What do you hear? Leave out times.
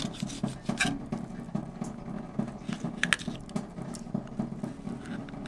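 Fillet knife cutting and scraping through a small sunfish on a cutting board, with a few sharp taps and clicks of the blade.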